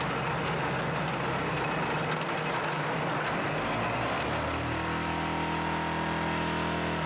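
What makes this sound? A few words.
block machine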